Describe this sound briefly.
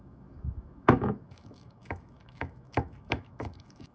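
Wooden spoon mixing rice and fried egg in a ceramic plate.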